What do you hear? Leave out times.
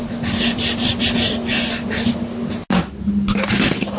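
Art marker tips drawn across paper in runs of quick, repeated scratchy strokes, over a steady low hum.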